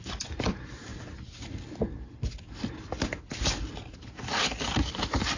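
Cardboard baseball cards being thumbed through by hand: quiet, scattered flicks and sliding rustles as cards are moved from stack to stack, coming more often near the end.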